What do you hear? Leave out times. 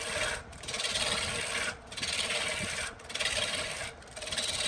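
Turning tool cutting a cedar blank spinning on a wood lathe, a rasping scrape of steel on wood.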